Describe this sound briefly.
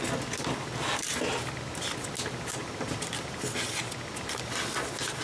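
A sheet of paper being folded and creased by hand for origami, with scattered crisp crackles and ticks as the fingers press the folds and the paper shifts on the table.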